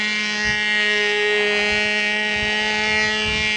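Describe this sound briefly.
Engine of an RC model airplane flying overhead.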